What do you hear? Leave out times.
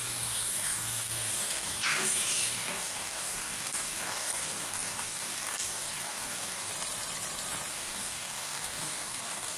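Chicken masala sizzling steadily in a pan on the gas flame while cooked rice is layered over it for dum biryani.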